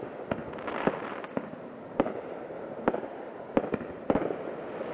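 Aerial fireworks bursting: about ten sharp bangs at uneven intervals, with crackling between some of them.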